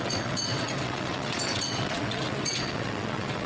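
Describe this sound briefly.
A stiff brush scrubbing greasy motorcycle parts in a basin of dirty cleaning liquid.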